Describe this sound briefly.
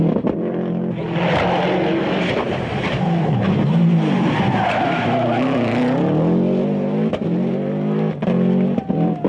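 Subaru Impreza rally car's turbocharged flat-four engine driven flat out. The revs climb and drop repeatedly through gear changes and corners, with short sharp cracks in between and tyres skidding on the road surface.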